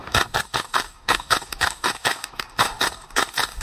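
Airsoft rifle firing a rapid string of about fifteen sharp shots, unevenly spaced at roughly four to five a second, as covering fire.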